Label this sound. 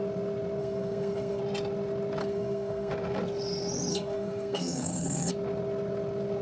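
drill press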